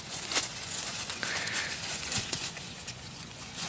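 Dry grass and leaf litter rustling and crackling as a hand works through it to pull a birch bolete from the ground, with a few crisp clicks and snaps.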